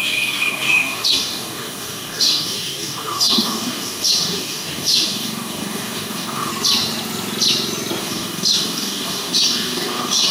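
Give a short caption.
Birds calling in the trees.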